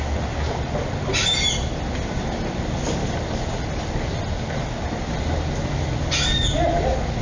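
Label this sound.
bird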